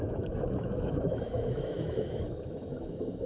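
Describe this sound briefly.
Scuba diver breathing through a regulator underwater.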